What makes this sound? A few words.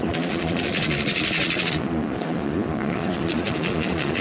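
paintbrush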